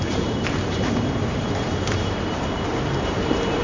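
Footsteps of people walking, with a few light clicks and scuffs over a low rumble of handling noise.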